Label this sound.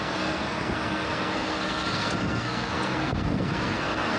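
traffic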